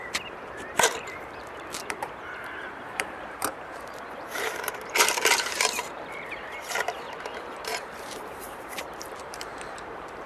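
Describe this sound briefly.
Paintbrushes and a brush tube being handled: scattered light clicks and knocks of brush handles.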